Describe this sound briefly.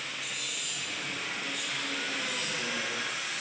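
Steady hiss of workshop machinery, with a faint hum that shifts in pitch now and then.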